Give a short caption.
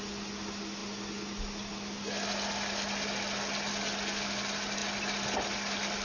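Chicken pieces sizzling as they fry in spice paste in a saucepan, stirred with a spatula that scrapes and knocks against the pot.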